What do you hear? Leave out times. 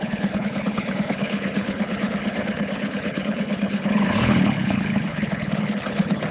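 Yamaha 2B 2 hp single-cylinder two-stroke outboard running in a barrel of water on a test run after its water-pump impeller was replaced. It runs steadily at low throttle.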